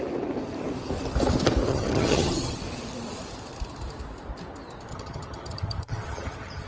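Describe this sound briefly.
Woodland birds calling, among them a pigeon cooing, over the hush of a pine wood.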